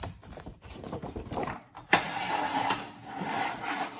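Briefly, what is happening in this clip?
A clear plastic laminating pouch being slid around and handled on a plastic sliding paper trimmer: crinkling, rubbing rustles with scattered clicks and knocks.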